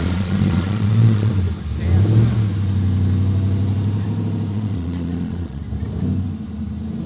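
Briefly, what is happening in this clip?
Shelby Cobra replica's V8 engine starting and being revved repeatedly, the pitch climbing and falling with each blip of the throttle.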